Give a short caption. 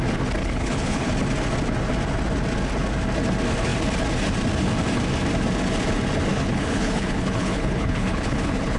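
Steady road noise inside a moving 2003 Buick Century: tyres on asphalt, engine and wind, heard from the cabin at a constant level.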